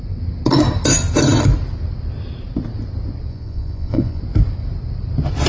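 Clutch plates for a 1955 Oldsmobile Hydra-Matic rear clutch clinking against each other and the steel drum as they are stacked in: a quick run of clinks about half a second in, then a few single clinks later.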